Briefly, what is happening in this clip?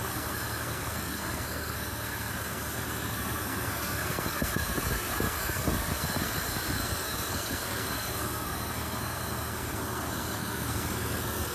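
A 2000 Toyota 4Runner's 3.4-litre V6 idling steadily.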